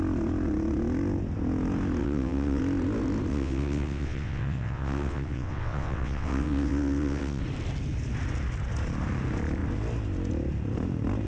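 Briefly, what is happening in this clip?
Motocross bike engine revving up and down again and again as the rider accelerates, shifts and backs off around the track, heard close up from a helmet camera over a steady rushing noise.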